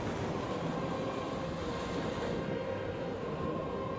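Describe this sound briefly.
Loud steady roar of storm wind and rough sea, with faint held tones running through it.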